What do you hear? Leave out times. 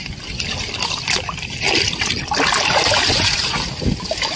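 Water trickling and dripping around a small boat being paddled.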